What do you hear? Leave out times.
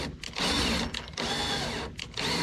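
Cordless drill turning a thread tap into a metal fitting.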